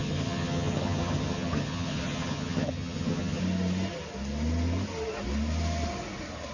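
Engine of a GAZ-69-based off-road special running steadily under load as the truck pivots tightly on its directional brakes, then revved in two quick rises near the end before dropping back toward idle.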